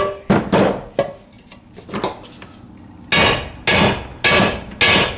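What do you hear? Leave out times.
Hammer striking a socket used as a drift to drive the front shaft seal and bearing out of an NP208 transfer case half.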